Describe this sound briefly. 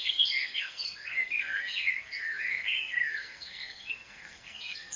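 Birds chirping and twittering in busy bursts, with a few short lulls.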